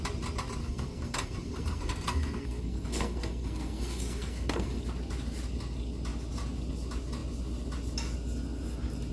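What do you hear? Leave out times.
Light clicks and knocks of kitchen utensils over a steady low hum.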